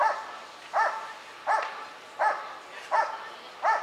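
German Shepherd barking steadily at a helper in the blind, six even barks about three every two seconds: the hold-and-bark of a protection routine.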